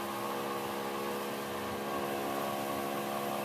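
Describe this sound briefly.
Motorboat engine running steadily at speed while towing an inner tube, over the rush of water in the wake.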